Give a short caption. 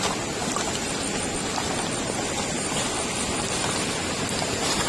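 Shallow mountain river flowing over stones, a steady rush of water, with a few brief clicks.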